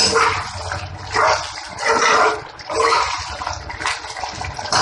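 Spatula stirring thick chicken curry gravy in a nonstick pan, with wet squelching and scraping strokes repeating about once a second and a louder stroke near the end.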